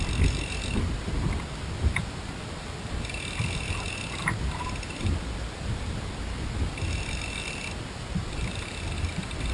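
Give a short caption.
Fly reel's click drag buzzing in about ten short bursts as line runs through it while a hooked fish is fought on a fly rod, over a steady low rumble of wind on the microphone.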